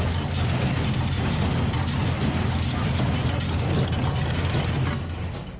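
New Holland small square baler working in hay: the pickup tines and drive clatter steadily over the low, even hum of the tractor engine pulling it. The noise falls away shortly before the end.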